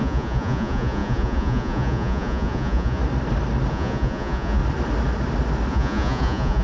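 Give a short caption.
Steady low rumble of a car driving at highway speed, heard from inside the cabin: engine and tyre road noise.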